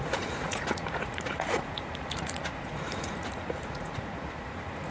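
Someone chewing a mouthful of hashed beef and rice, with small wet mouth clicks and one sharp click about a second in. A metal spoon scoops rice in a plastic takeout container.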